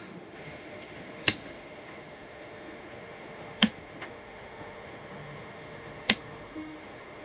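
Three sharp clicks about two and a half seconds apart, the middle one followed by a fainter tick, over a steady low hum.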